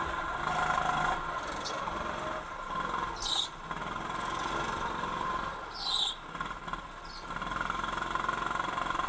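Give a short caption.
Go-kart running laps on an indoor track, heard from on board: a steady motor drone that rises and falls in pitch with the throttle. Several short tyre squeals come through the corners.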